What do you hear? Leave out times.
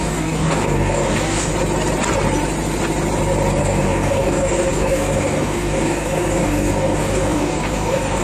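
Diesel engine of a JCB 3DX backhoe loader running steadily while it digs and loads soil.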